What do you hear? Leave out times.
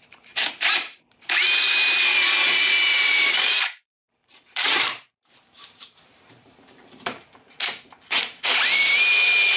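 Cordless drill with a 1-inch spade bit boring through DensShield tile backer board.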